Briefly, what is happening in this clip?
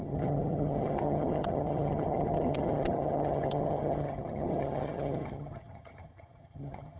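Mountain bike rolling fast down a gravel trail: tyres rumbling over the loose surface and the bike rattling.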